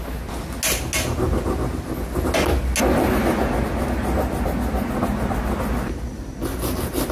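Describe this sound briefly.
Hand filing or rubbing down a part with an abrasive hand tool: runs of rough rasping strokes, broken by short pauses and a few sharp clicks.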